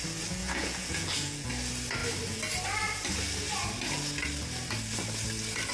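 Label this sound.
frying onions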